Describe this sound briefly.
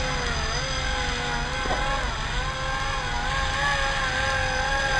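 Esky HB CT electric RC helicopter hovering and flying low: a steady motor-and-rotor whine whose pitch wavers up and down as the throttle is worked.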